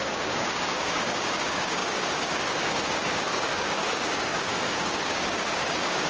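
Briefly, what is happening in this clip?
Waterfall rushing steadily, water pouring down a rock face and plunging into a pool.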